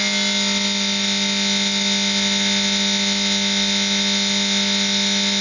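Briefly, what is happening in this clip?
A supercharged 999cc five-port A-series four-cylinder engine running under load on an engine dyno.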